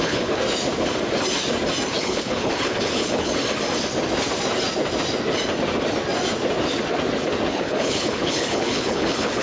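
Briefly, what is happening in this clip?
Loaded iron-ore gondola wagons of a freight train rolling steadily past at close range: a continuous rumble and clatter of steel wheels on the rails, with brief high wheel squeals now and then.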